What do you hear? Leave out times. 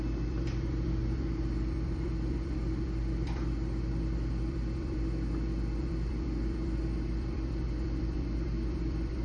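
Electric pottery wheel running with a steady hum while wet clay is thrown on it.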